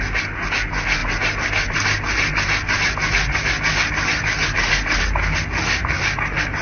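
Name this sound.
bottle shaking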